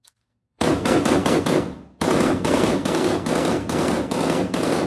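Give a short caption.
POF CW39 rifle firing on full auto in long bursts, five in all, each a fast even run of shots, with two longer silent pauses between them.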